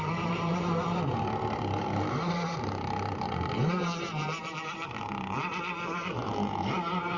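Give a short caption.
Zenoah two-stroke gas engine of a radio-controlled speedboat running on the water, its pitch rising and falling again and again as the throttle is opened and backed off through passes and turns.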